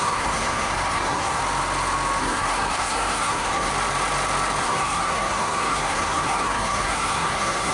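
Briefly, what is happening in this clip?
Ford TW-20 tractor's turbocharged six-cylinder diesel engine being started: two clicks.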